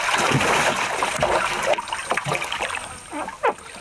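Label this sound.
water splash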